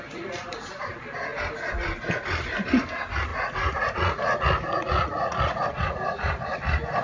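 Dog panting steadily, about three breaths a second.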